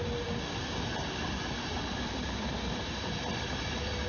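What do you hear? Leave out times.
Intercity passenger coaches rolling past on the rails: a steady rumble of wheels on track.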